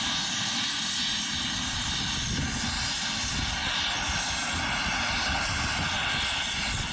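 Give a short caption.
Turbine engine of a radio-controlled model jet: a high turbine whine over a rushing jet exhaust as the plane flies close.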